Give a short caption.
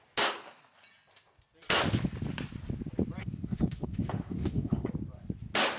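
Pistol shots on an open range.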